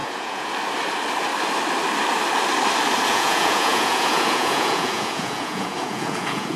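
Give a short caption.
Small waves breaking and washing up a sandy beach.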